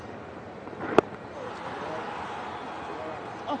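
A cricket bat strikes the ball once about a second in, a single sharp crack over a steady background noise of the ground in a TV broadcast.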